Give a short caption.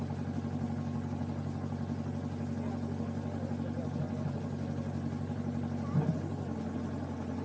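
Fiat-Allis backhoe loader's diesel engine running steadily as the backhoe arm works, with a few brief knocks.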